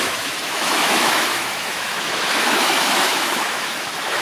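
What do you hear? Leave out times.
Small lake waves lapping and washing onto a pebbly shore.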